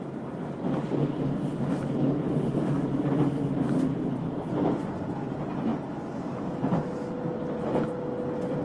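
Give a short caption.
Ishizuchi limited express electric train running at speed, heard from inside the carriage: a steady rumble with the wheels clicking over rail joints.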